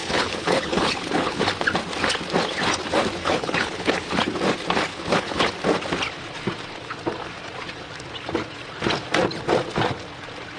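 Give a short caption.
Slimy live eels being rubbed and kneaded by gloved hands in a plastic colander: a fast, irregular run of wet clicks and slaps.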